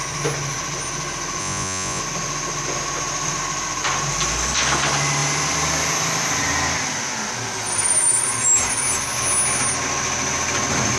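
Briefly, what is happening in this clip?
Side-loader garbage truck's diesel engine running as the truck moves along the street.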